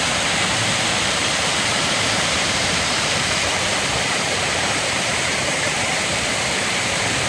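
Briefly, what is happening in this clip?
Garden pond waterfall and its stream: a steady rush of falling and running water.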